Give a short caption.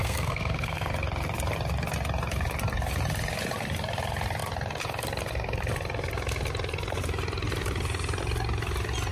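Wind buffeting the microphone: a steady low rumble with gusty rustle on top.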